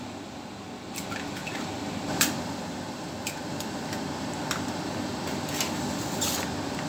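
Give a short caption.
Metal utensils knocking and clinking against a frying pan at irregular intervals as vegetables and sausage are stirred in it, over a steady background noise.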